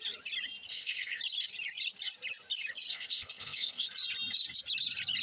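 A flock of budgerigars chattering and warbling, with dense, rapid, overlapping high chirps from several birds at once.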